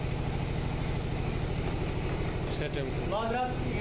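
Peter-type single-cylinder diesel engine running steadily, driving a dynamo that powers a stick-welding plant, with a low, even, pulsing hum.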